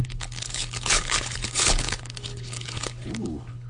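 A trading card pack's wrapper being crinkled and torn open by hand, in a run of rustling bursts that are loudest about one and two seconds in, then quieter handling.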